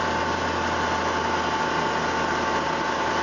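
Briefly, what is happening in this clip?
1977 Ohmiya OC-16A centerless grinder running under power, its hydraulics up and wheels turning: a loud, steady mechanical hum with a constant high whine over it.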